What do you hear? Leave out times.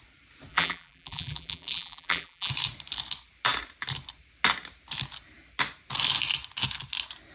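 Candy-coated M&M's chocolates clicking and rattling against each other and the bowl as a hand rummages through them and sorts them out. The clicks come in quick, irregular clusters with short pauses between.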